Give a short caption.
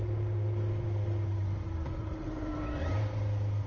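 Motor vehicle running steadily under way.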